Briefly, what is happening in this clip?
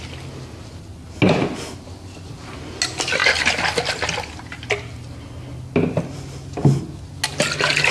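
Glass jars of water mixed with absorbent material being shaken by hand.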